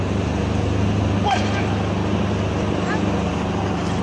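A steady low hum, with one short shout of "ouais!" about one and a half seconds in.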